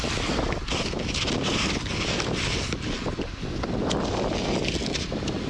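Wind blowing hard across the microphone in a snowstorm, a steady low rumble, with several short strokes of a long-handled snow brush and ice scraper scraping at snow and ice frozen onto a car's windshield.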